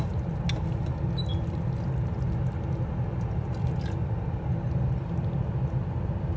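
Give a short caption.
Stir-fried morning glory and its sauce sliding, dripping and pouring from a tilted enamel pot into a bowl, with a few short knocks and scrapes of a wooden spatula against the pot. A steady low hum runs underneath.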